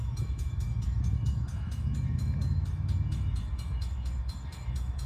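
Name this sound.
crossing bell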